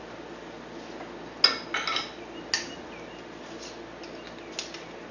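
Steel parts clinking and knocking as a motorcycle crankshaft's flywheel assembly is handled out of a press and checked with a metal measuring tool: a few sharp clinks about one and a half to two and a half seconds in, and fainter ones later.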